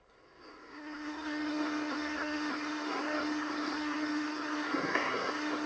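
Vacuum cleaner running steadily, its hose drawn over a mosaic panel during restoration to lift loose grit from the stones. It fades in about a second in and holds a steady hum under a hiss, with a brief rattle near the end.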